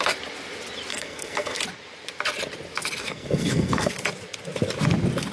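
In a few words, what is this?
cleaver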